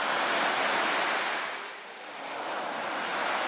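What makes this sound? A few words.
sea waves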